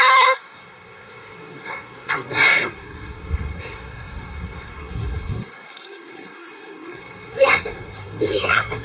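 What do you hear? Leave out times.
Young girls' voices.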